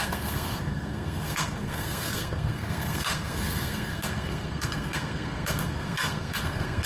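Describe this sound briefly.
Irregular sharp clicks and knocks, about ten of them, over a steady low hum.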